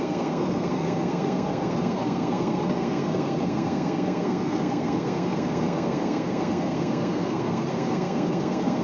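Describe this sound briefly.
Steady cabin noise inside a Boeing 777-200ER in flight: the even rush of the engines and airflow over the fuselage, with a faint steady hum, unchanging throughout.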